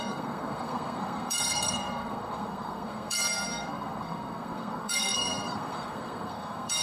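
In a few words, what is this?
crossing bell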